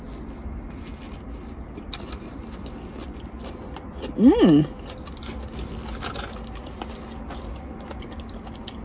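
A person biting into and chewing a fried fish sandwich, with soft crunching and mouth sounds. About halfway through comes a short hummed "mmm" of enjoyment, over a steady low hum.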